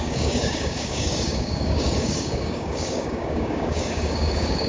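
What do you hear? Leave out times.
Passenger train rolling on the rails at night with a steady low rumble of wheels on track.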